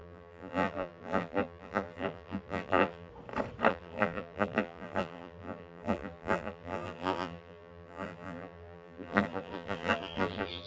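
Kitchen knife cutting green bell pepper into small pieces: a quick, irregular run of sharp chopping clicks, a short pause about two-thirds of the way through, then the chopping resumes.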